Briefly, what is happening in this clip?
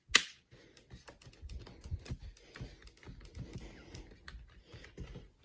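Plastic screen bezel of an HP Chromebook 11 G5 snapping onto its clips as it is pressed around the edges.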